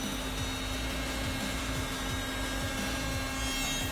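SDC-1200-3-3 three-head CNC mortising machine running, its router spindles cutting mortises into wooden workpieces with a steady machine whine.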